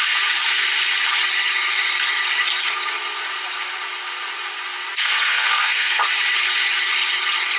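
Steady hiss of background noise with a few faint clicks. It drops quieter about two and a half seconds in and comes back about two seconds later.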